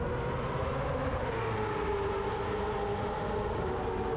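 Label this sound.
engine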